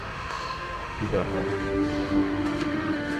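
Street traffic noise: a steady low rumble, with a vehicle engine humming at a steady pitch from about a second in.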